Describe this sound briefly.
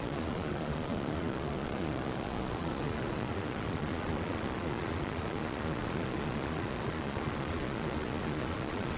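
A river rushing through whitewater rapids: a steady, unbroken rush of water.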